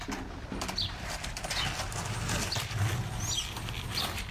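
Skateboard wheels rolling over rough paving, with several sharp knocks from the board, the loudest a bit under three seconds in.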